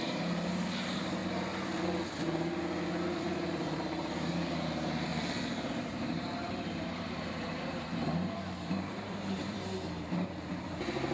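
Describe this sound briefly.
Six-wheeled truck-trial prototype's engine labouring and revving up and down as it crawls down and climbs a steep dirt slope.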